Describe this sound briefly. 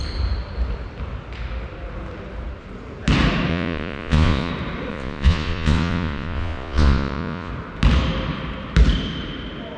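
Basketball bouncing on a sports-hall floor, each bounce echoing around the hall, with short high squeaks of shoes on the floor.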